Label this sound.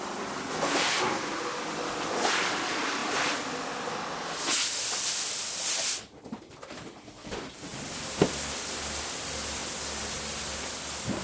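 pressure washer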